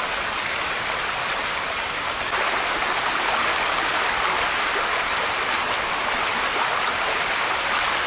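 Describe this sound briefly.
River ambience.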